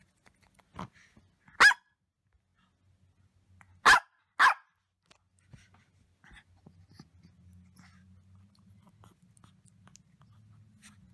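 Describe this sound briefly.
Small long-haired dog barking.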